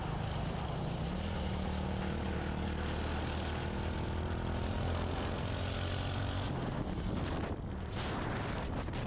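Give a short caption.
Small motorcycle engine running at road speed with wind rushing over the microphone.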